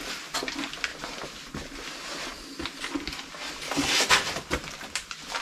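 Irregular footsteps and scuffs on a gritty floor with camera handling noise, in a narrow brick tunnel; a few louder scrapes come around three and a half to four and a half seconds in.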